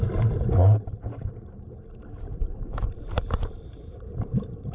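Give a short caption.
Water churning against the microphone.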